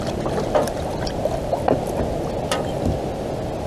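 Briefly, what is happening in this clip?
Water lapping and gurgling against a kayak hull.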